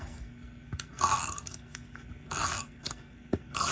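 Three short crackly rasps about a second apart, a tape runner laying adhesive onto cardstock, with a few light clicks of paper handling between.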